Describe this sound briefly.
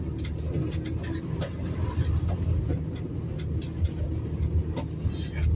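A truck's engine running steadily as it drives along a rough road, heard from inside the cab, with frequent short rattles and clicks from the cab.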